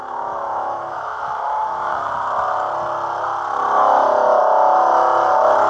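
Handheld surface conditioning sander (SCT) running steadily against the car body, getting louder about three and a half seconds in.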